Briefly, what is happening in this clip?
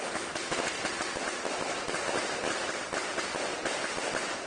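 A Funke 'Sulphur Crown' 100-shot firework cake firing: a loud, dense, nearly unbroken run of sharp launch reports and aerial bursts, with a few brief dips.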